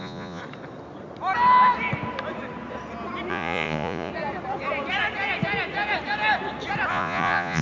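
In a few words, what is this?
whistle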